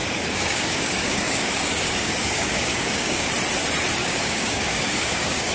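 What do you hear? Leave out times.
River floodwater pouring over a low stone weir and churning into white water below, a steady unbroken rush.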